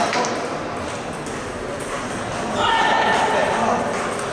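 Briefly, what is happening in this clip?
Table tennis ball clicking against paddles and the table in quick runs of rallies, with more ball clicks from other tables nearby. People's voices talk in the background.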